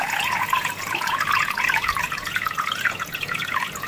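A thin stream of orange blossom water trickling from a bottle into a glass of milk, filling the glass to the top.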